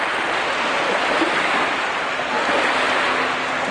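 Small lake waves washing up on a sandy shore, a steady rushing noise.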